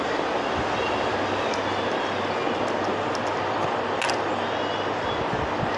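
Steady rushing background noise with a faint low hum underneath, broken by one sharp click about four seconds in.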